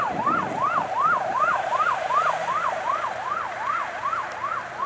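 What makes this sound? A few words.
siren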